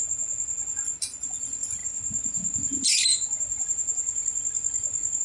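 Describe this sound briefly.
A cricket chirps in a steady, fast-pulsing high trill.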